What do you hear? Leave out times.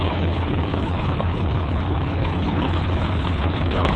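Pulling lawn tractor's engine running hard under the load of a weight sled, a loud, steady, unbroken drone with a deep hum.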